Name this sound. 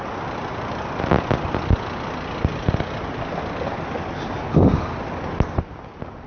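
traffic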